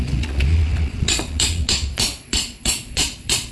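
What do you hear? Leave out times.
A hammer tapping the spine of a knife blade to drive it down through a bamboo pole and split it.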